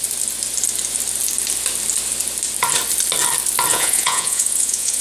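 Rendered bacon fat sizzling and crackling in an enameled cast-iron Dutch oven, with a slotted spoon stirring through the fat and scraping the pot four times about two and a half to four seconds in as the bacon is scooped out.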